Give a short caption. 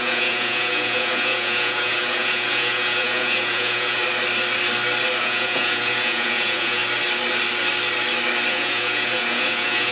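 Iroaster600 drum coffee roaster running steadily: a constant motor and fan hum with a hiss, and green coffee beans tumbling in the turning drum.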